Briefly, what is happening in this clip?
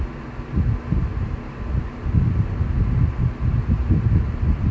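Irregular low rumbling and thumping, like wind or handling noise on a microphone, over a faint steady hum.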